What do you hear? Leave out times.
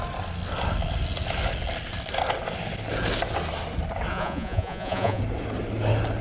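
A cyclocross bike being ridden over rough ground: wind rumbling over the rider's camera microphone, with tyre noise and frequent knocks and rattles from the bike.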